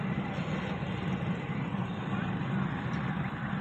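Potato finger chips deep-frying in a large pot of oil over a burner: a steady, dense sizzle with a low rumble underneath.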